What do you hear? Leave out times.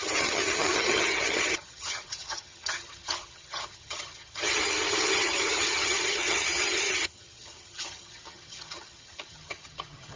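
Countertop blender with a glass jar running in four short bursts, blending mango, milk and ice. Between the bursts there are light knocks and clicks from the jar being handled.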